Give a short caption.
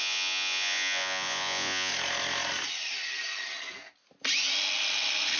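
Ryobi angle grinder running and grinding into a black-painted steel floor plate to score marking lines.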